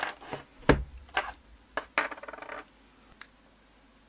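Small hard objects being handled: a string of clicks and knocks with a brief metallic clatter, the loudest knock about a second in, dying away after about three seconds.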